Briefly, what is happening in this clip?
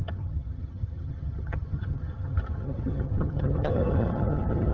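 Low rumble of a stopped car heard from its cabin, with scattered clicks.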